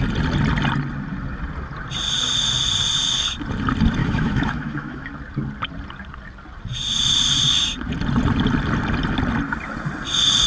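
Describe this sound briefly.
Scuba diver breathing through an open-circuit regulator underwater.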